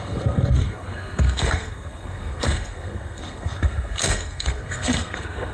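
Sneaker and tissue paper being handled in a shoebox: a few scattered clicks, taps and rustles, the sharpest about four seconds in.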